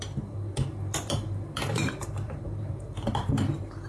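Metal spoon stirring a thick milk, yogurt and chia seed mixture in a glass mug, with irregular light clicks of the spoon against the glass.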